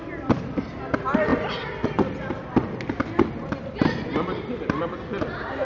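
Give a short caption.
Repeated, irregular thuds of fists punching a padded vinyl strike shield, over the chatter of children's voices.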